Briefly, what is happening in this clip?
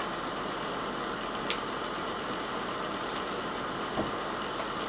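Steady background room noise, an even hum and hiss.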